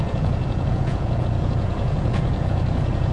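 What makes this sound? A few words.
outboard motor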